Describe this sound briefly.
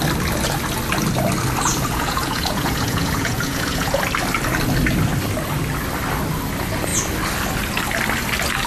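Steady trickle of filtered water from the pond's small pump falling back into the garden pond, with a few faint high bird chirps from thrushes.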